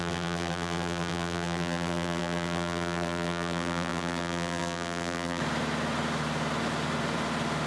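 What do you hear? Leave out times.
Light airplane's engine and propeller droning steadily in level flight, heard from inside the cabin, with an even pitch and no change in power.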